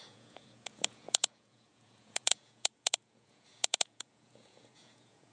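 Sleeping bulldog snoring and snuffling softly through its nose, with a quick scatter of sharp clicks between about a half and three and a half seconds in.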